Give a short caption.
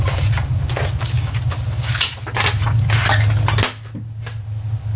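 A sliding paper trimmer being worked on patterned paper.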